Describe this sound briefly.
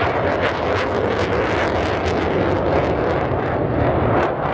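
Twin General Electric J79 turbojets of a McDonnell Douglas F-4EJ Phantom II, a loud steady jet roar with crackling, as the fighter climbs and banks overhead.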